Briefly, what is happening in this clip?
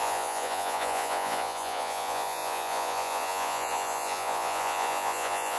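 Hard plastic wheels of a toy truck rolling on rough concrete as it is pushed by hand, a steady rolling noise that lasts until the truck is parked.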